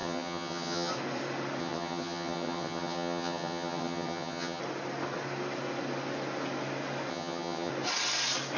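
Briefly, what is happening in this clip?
Steady low hum, like a fan or air conditioner running in a small room.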